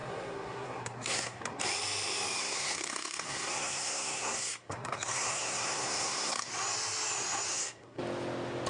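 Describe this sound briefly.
Cordless power saws cutting through wooden wall studs.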